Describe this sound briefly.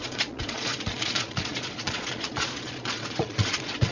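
Wooden rolling pin rolled back and forth over chilled shortbread dough on parchment paper.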